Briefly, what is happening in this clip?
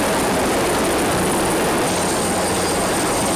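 Helicopter running steadily: dense rotor and engine noise with a thin, high turbine whine over it.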